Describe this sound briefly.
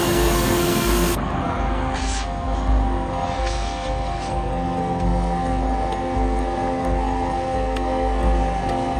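Steady running of a tractor engine and a Claas combine harvester working alongside, heard from inside the tractor cab while the combine unloads grain into the trailer.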